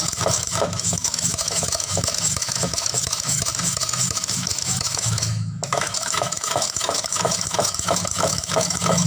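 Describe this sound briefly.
Wire balloon whisk beating thick martabak batter in a bowl.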